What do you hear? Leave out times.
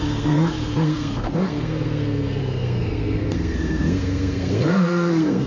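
Motorcycle engine revved hard in sharp throttle bursts, the pitch climbing and falling back several times.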